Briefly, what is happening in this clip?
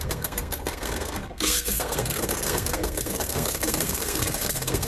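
Beyblade Burst spinning tops whirring and rattling as they spin and grind on the plastic floor of a stadium, with dense rapid clicking.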